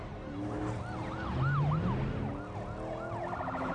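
Police car sirens wailing in quick up-and-down sweeps, switching to a fast pulsing warble about three and a half seconds in.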